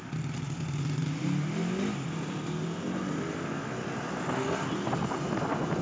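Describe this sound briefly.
Motorcycle engine heard from the rider's seat, accelerating.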